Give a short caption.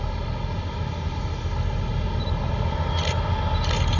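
Diesel locomotive engine hauling a freight train.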